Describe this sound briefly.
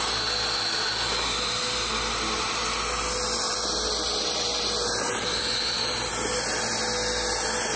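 Upright bagless vacuum cleaner running steadily as its floor head is pushed over grass and bare dirt, its motor whine holding an even pitch.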